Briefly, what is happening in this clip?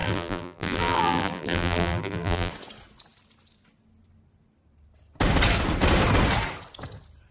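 Heavy, sustained gunfire.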